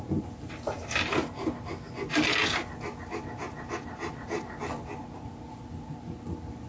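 Kittens at play: mostly near silence, with two short breathy noises about a second and a half and two and a half seconds in, the second louder.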